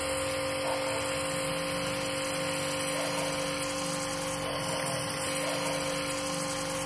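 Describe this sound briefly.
Pressure washer running steadily while spraying thick foam from a foam lance, its motor and pump giving a constant hum with a steady whine over the hiss of the spray.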